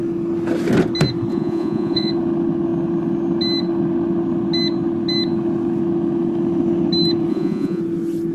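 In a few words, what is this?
air fryer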